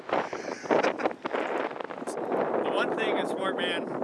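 Gusty wind buffeting the microphone, with an indistinct voice talking near the end.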